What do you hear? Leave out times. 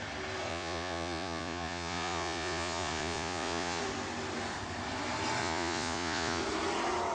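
Dirt-track race cars' engines running at speed around the oval, a steady loud din heard from the grandstand.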